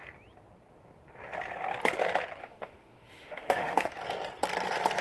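Corn popper push toy rolled over concrete: plastic wheels rumbling on the pavement while the balls inside the clear plastic dome clatter and pop, in two spells, one about one and a half seconds in and a longer one from about three and a half seconds on.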